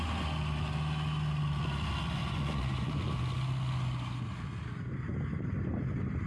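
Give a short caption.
Claas farm tractor's diesel engine running steadily under load while tilling a muddy rice paddy.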